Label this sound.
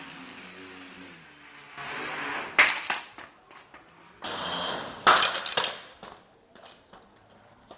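drone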